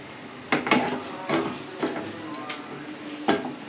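Irregular knocks and clatter of kitchen cookware and utensils being handled, about six sharp strikes, the loudest about a second in and again near the end.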